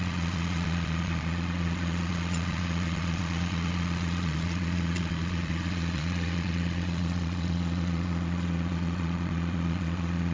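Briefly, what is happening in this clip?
Wood-Mizer LT15 portable sawmill's engine running steadily, not cutting, while a small ash log is turned on the steel bed with a cant hook. A handful of sharp knocks and clanks from the log and hook against the steel come through.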